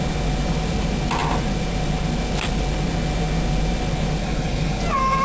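A domestic cat gives one short meow, falling slightly in pitch, near the end. Before it there is only a steady low hum and a few faint clicks.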